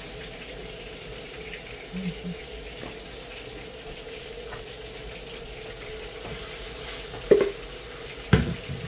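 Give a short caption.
Water running, with a dozen or so sharp knocks and clinks of pots and utensils scattered through, over a steady low hum.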